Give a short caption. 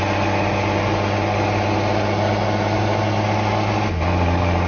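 Heavy diesel farm engine running steadily under load.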